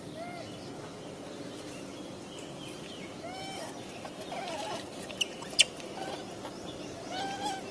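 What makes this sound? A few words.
monkey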